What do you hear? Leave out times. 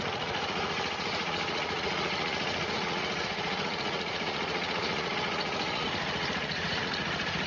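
Kubota K75 hand tractor's single-cylinder diesel engine running steadily while it pulls a loaded trailer.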